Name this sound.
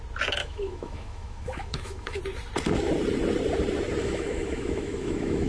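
fish splashing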